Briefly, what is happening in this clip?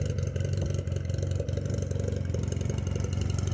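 2006 Honda Rebel 250's parallel-twin engine being started.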